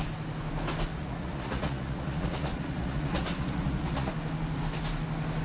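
Inside a moving train carriage: a steady low drone and rumble of the train running, with light rattles, cutting off suddenly near the end.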